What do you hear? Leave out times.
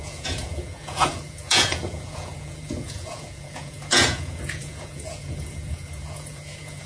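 Metal spoon clinking and knocking against a stainless steel cooking pot as soup is stirred.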